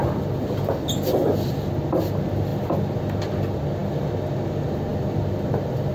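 Room tone with a steady hum from running electric fans, and a handful of short, light knocks and clicks in the first three seconds, the first the loudest.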